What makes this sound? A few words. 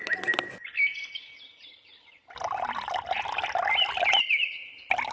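trowel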